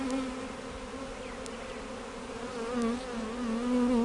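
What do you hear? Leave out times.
Italian hybrid honey bees buzzing around an open hive.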